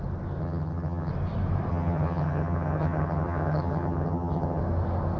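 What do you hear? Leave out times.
A steady low machine hum, several low tones held over a background hiss.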